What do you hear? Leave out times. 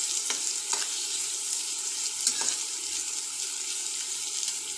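Sliced onions sizzling in hot oil in a frying pan, a steady hiss that starts as they go into the oil, with a few sharp crackles along the way.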